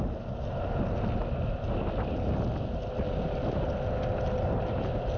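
Wind buffeting the microphone while riding a Mototec 600W belt-drive electric skateboard, with its wheels rolling over rough asphalt. A thin, steady whine from the board's motor runs under the wind noise.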